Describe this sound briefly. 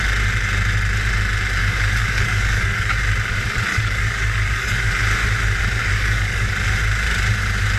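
Racing kart engine heard from onboard the kart, running continuously alongside other karts.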